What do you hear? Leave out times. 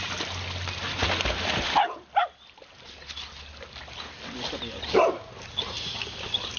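Several dogs barking and splashing while swimming in a pool.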